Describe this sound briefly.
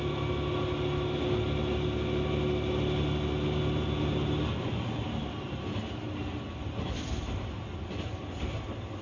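KiHa 120 diesel railcar running on the line, heard on board: a steady engine drone under power.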